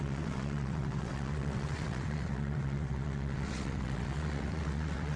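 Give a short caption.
Passenger ferry's engine running with a steady low hum, mixed with the rush of water along the hull and wind noise.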